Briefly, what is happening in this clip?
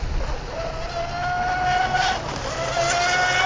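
Electric brushless RC mono-hull race boat running fast across the water, its motor and prop giving a high, steady whine. The whine comes in three long stretches, each rising slightly in pitch, with a low rumble of wind on the microphone underneath.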